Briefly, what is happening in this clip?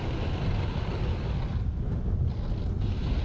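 Pickup truck running in reverse while a rear-facing Sno-Power plow blade pushes and scrapes a load of snow.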